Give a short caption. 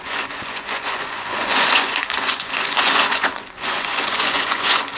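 LECA clay pebbles grinding and rattling against each other and the plastic pot as an orchid is worked loose and pulled out: a continuous scratchy clatter of small clicks.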